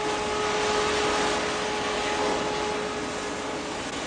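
Gas cutting torch hissing steadily while cutting up a steam locomotive for scrap, with a steady hum under the hiss that drops away about four seconds in.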